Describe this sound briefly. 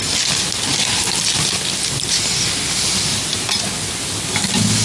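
Sharp little clicks and clinks of altar vessels (paten, chalice, ciborium) being handled, a few at a time over a soft steady hiss.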